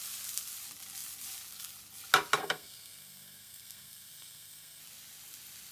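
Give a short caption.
Mushrooms sizzling steadily in a frying pan on a hot plate.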